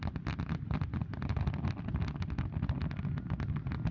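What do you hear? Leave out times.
Aerial fireworks shells bursting in a rapid barrage of booms and crackles during the finale of a display.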